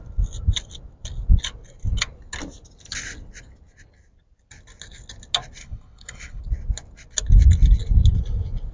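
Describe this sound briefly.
Fine abrasive being rubbed back and forth between the breaker points in a 1964 Farmall Cub's distributor, dressing the contact faces: short, irregular scratchy strokes.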